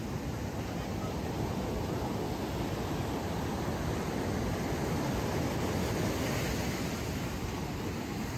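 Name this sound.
ocean waves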